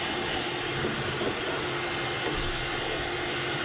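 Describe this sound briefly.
Shop vac running steadily, its hose nozzle sucking wood-pellet ash and dust out of a pellet grill's fire pot and barrel. Irregular small knocks and rattles come through the steady rush of air.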